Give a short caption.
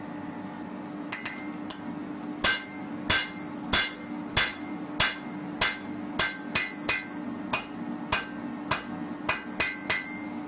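Blacksmith's hand hammer striking red-hot iron on an anvil.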